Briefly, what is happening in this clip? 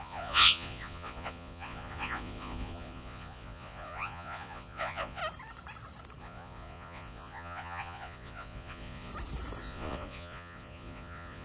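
Rose-ringed parakeets feeding on scattered rice: a busy patter of beak pecks and small clicks, with short chattering calls.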